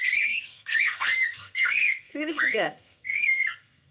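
A young child's high-pitched squealing voice, five short bursts with the pitch rising and falling.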